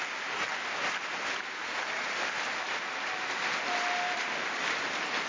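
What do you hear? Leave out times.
Large arena crowd applauding, a dense sustained clapping.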